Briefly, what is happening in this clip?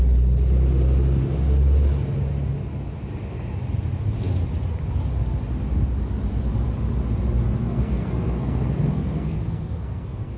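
Road traffic going by.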